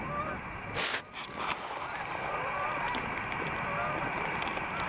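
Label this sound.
goose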